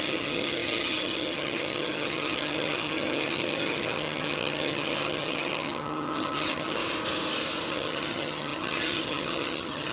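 Drum floor sander with 24-grit paper running steadily across mahogany deck boards: a continuous rasp of coarse abrasive on wood over the motor's steady hum, taking down high, warped boards.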